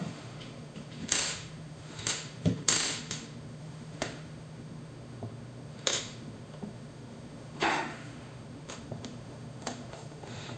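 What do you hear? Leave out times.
Plastic housing of a hand blender being handled and reassembled: irregular clicks and knocks as the plastic parts are fitted and tapped together, with a small screwdriver turning a housing screw.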